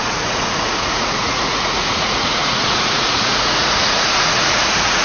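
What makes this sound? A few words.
waterfall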